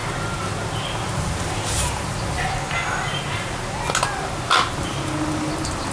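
A knife tapping against a cutting board while trimming a cured sardine fillet: a quick double tap, then a single sharper, louder tap about half a second later.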